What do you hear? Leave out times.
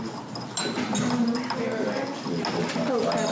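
A stirring rod clinking irregularly against the inside of a glass beaker as sugar is stirred into water to dissolve it, with people's voices in the background.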